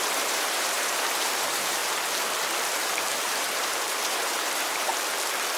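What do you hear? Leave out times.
Steady rain falling: an even hiss of many fine drops that holds level throughout.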